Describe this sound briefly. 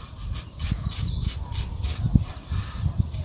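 Small bristle brush scrubbing over a carved wooden figure in quick, repeated strokes.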